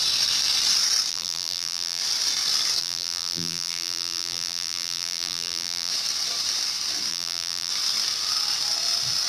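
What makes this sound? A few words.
frying vegetables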